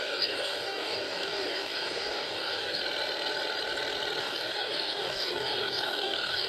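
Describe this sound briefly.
Radio-controlled scale models running.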